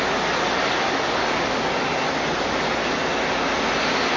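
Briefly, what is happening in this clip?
Boeing 777-200ER's Rolls-Royce Trent 892 jet engines running, a steady loud rushing noise with faint steady tones in it and no break.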